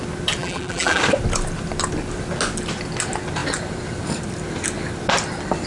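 Close-miked mouth sounds of a person chewing a mouthful of rotisserie chicken: scattered wet clicks and smacks, with one sharper click about five seconds in.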